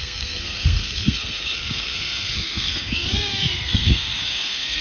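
Electric drive motor of a radio-controlled tracked tractor whining under load as it pulls a seeder through damp soil. The pitch rises and falls about two and a half seconds in, then holds steady near the end, over low wind rumble and thumps on the microphone.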